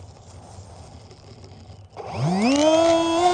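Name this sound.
engine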